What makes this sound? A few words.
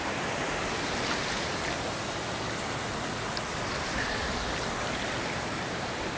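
surf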